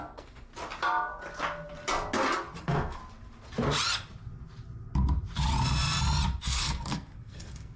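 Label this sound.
power drill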